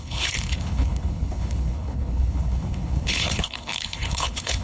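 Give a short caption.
Plastic triceratops toy clicking as it is handled, over a low steady rumble.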